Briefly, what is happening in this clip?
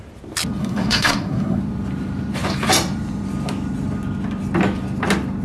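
Wooden boards and small hand tools knocked and set down on a workbench: a scatter of knocks and clicks over a steady low hum.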